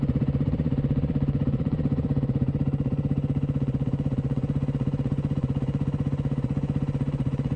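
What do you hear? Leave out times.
Dirt bike engine idling steadily, with an even, unchanging pitch and no revving.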